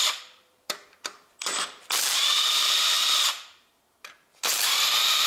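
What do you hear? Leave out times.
Cordless power driver with a 10 mm socket spinning out the long camshaft-holder bolts of a Honda R18A 1.8 four-cylinder engine, one bolt after another.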